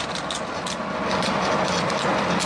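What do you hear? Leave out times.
Fish-feed extruder driven by a Toyota 7K 1800cc four-cylinder engine running on LPG, the engine and belt-driven extruder running steadily under load, with many sharp irregular clicks and crackles over the steady hum.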